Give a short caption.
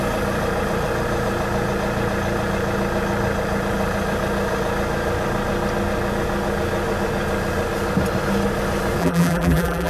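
Vehicle engine idling steadily while traffic waits at the closed level-crossing barriers.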